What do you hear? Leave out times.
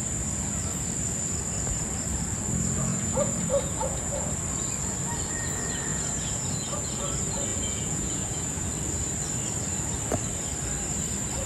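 Evening outdoor ambience of insects: a steady high-pitched insect drone throughout.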